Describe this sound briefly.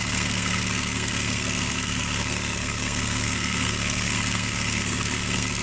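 Miniature model tractor running steadily, driving a toy flour mill through its PTO shaft and belt pulley while wheat is ground.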